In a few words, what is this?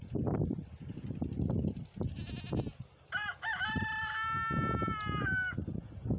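rooster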